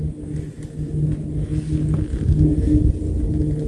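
A low, steady mechanical hum with an uneven rumble beneath it.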